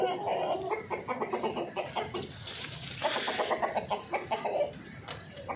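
Chickens clucking: a run of rapid short clucks at the start and another about two and a half seconds in.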